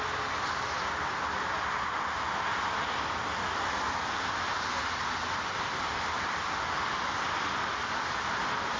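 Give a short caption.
Steady rushing roar of a four-engine Airbus A340's jet engines as it lands, mixed with road-traffic noise. The level stays even throughout, with no distinct touchdown or reverse-thrust surge.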